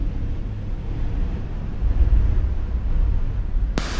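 A low rumbling noise with a faint hiss above it, swelling and loudest about two seconds in, then dropping back near the end.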